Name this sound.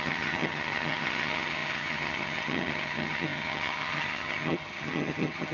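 truck engine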